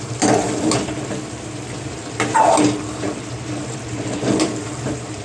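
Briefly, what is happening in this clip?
Food frying in a pan while a spoon stirs and scrapes it.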